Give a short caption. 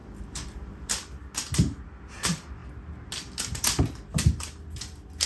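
Cats pouncing after a wand toy: irregular clicks and taps of paws and claws on a hardwood floor.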